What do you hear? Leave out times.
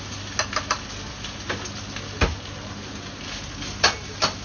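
Vegetables stir-frying in a wok over a high gas flame: a steady sizzle over a low hum.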